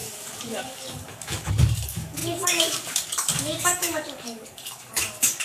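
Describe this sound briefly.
Clatter of steel kitchen utensils and sloshing water as red lentils (masoor dal) are washed by hand in a steel bowl.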